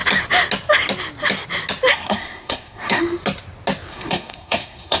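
A machete chopping into a tree branch in quick, steady strokes, about four sharp chops a second.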